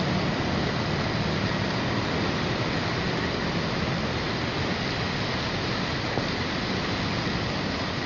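Steady hiss of falling rain, with one short click about six and a half seconds in.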